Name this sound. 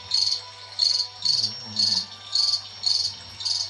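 cricket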